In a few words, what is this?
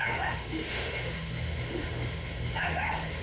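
animal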